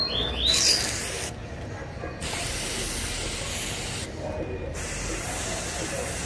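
A hand spray bottle misting a caged papa-capim (seedeater) with water and apple cider vinegar: a short hiss of spray about half a second in, with a couple of quick high chirps from the bird around it. After that, a faint steady hiss.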